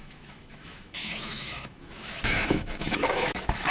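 Felt-tip marker drawn along a ruler across a cardboard sheet: two scratchy strokes of about a second each, with a few light clicks of the ruler and cardboard being handled.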